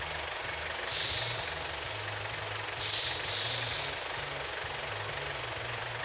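A vehicle engine running steadily at a low hum, with two short hisses, about a second in and again about three seconds in.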